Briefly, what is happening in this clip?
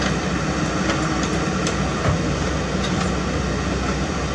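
Komatsu PC78US mini excavator's engine running under load while its Everdigm EHB06 hydraulic breaker chisel hammers on rock.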